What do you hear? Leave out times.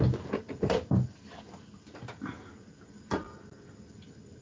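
Kitchenware handled on a table: a few sharp clatters as a plastic food container is set down on a wooden cutting board and a stainless steel pot lid is lifted off.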